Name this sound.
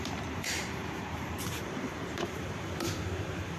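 vacuum cleaner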